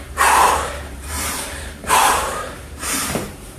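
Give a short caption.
A man breathing hard and catching his breath.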